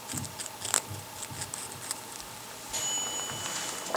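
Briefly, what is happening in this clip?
Two baby rabbits nibbling a raw carrot: many quick, faint crisp clicks of gnawing and chewing.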